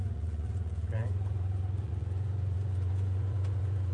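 Side-by-side utility vehicle's engine running with a steady low hum while it drives slowly across a pasture, heard from inside the open cab.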